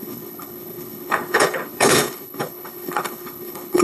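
Plastic clicks and knocks from a Vidalia Chop Wizard food chopper being worked, with one loud chunk about halfway through as its blade lid is pushed down through the food, then a few lighter clicks. A faint steady hum sits underneath.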